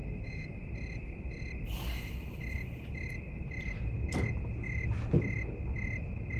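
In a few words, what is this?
cricket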